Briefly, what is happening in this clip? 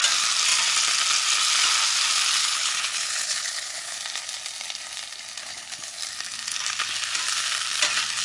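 Onions frying in mustard oil in a stainless steel pot.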